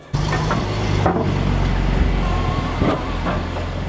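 Engine of a custom Suzuki TL1000R motorcycle, stroked to 1300 cc, idling steadily after starting suddenly about a third of a second in. Two brief sharp sounds come through the idle, about a second and three seconds in.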